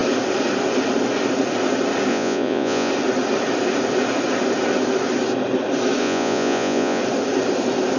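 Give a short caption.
An airbrush spraying paint in long bursts, its hiss cutting out briefly a dozen or so times as the trigger is let off and pressed again. A steady hum runs underneath.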